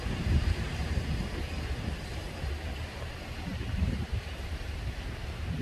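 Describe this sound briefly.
Wind buffeting the microphone: a low, gusting rumble that swells and fades, with a faint steady hiss above it.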